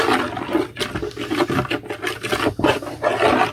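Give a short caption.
Spoon or stirring utensil scraping around a container as jello powder is stirred into hot water to dissolve it.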